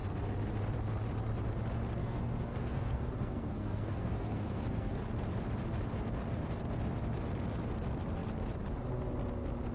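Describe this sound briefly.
Benelli TRK 502's parallel-twin engine through its stock exhaust, running at road speed as heard onboard, with wind noise on the microphone.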